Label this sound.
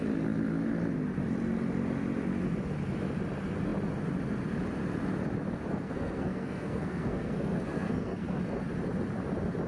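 motorbike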